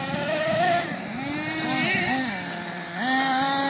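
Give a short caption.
Radio-controlled off-road car's motor running hard on a gravel track, its pitch rising and falling constantly as the throttle is worked, with a hiss of gravel and dust thrown by the tyres.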